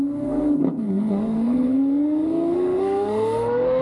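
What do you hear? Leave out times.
A car's engine note falling slowly as the car slows.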